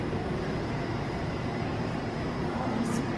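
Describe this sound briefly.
Steady mechanical hum and hiss of indoor ambience, with faint indistinct voices and a couple of light clicks.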